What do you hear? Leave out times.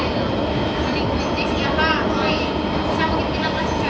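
Singapore MRT train heard from inside the carriage, running steadily along the track with a continuous rolling noise and a few steady whining tones.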